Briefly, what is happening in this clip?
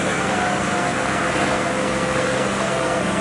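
John Deere 5310 and Swaraj 855 tractor diesel engines running hard under full load as the two tractors pull against each other in a tug-of-war, a steady drone over crowd noise.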